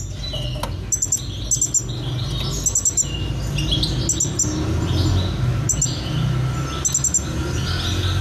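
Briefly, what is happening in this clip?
Small cage finches chirping and twittering: many short, sharp high calls in quick runs, with softer warbling notes between them, over a low steady hum.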